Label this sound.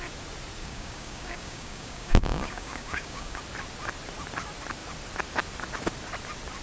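duck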